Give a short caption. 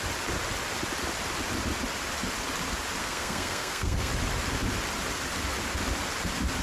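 Heavy rain falling steadily.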